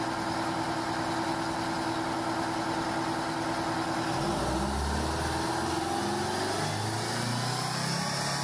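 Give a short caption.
Diesel engine of a heavy 8x8 tractor truck running under load as it pulls a lowboy trailer through mud.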